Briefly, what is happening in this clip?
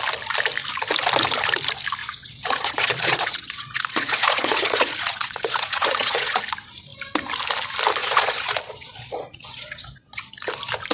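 Hands crumbling a lump of dry sand and cement over a tub of water: an irregular gritty crackle of breaking crumbs, with sand sprinkling and splashing into the water.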